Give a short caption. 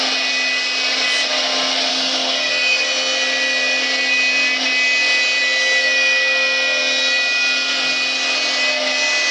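CNC router spindle running steadily while its bit carves a wooden bed panel: an even whine with several held tones over the scratchy noise of the bit cutting the wood.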